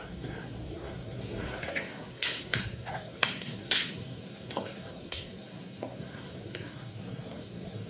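Peanuts deep-frying in hot oil: a steady sizzle with scattered sharp pops and crackles, thickest between about one and a half and four and a half seconds in.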